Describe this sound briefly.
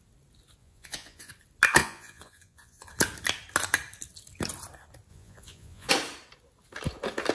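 Slime being squeezed out of plastic tubs and jars and worked by hand, giving wet squelching, crackling and clicking in irregular bursts.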